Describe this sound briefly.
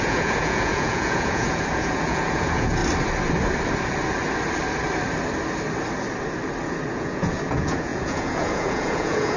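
Moscow Metro 81-765/766/767 'Moskva' train on the move, a steady rumble of running gear that eases slightly.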